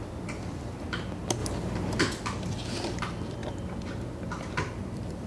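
Scattered light clicks and taps of small drone parts and tools being handled on a workbench, the sharpest about two seconds in, over a steady low hum.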